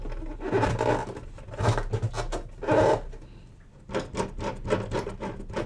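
Handling noises from a valve radio in its case: a few knocks and rubs as it is moved and turned over, then a run of small clicks and scrapes as a screwdriver turns screws into the metal bar on the case's base.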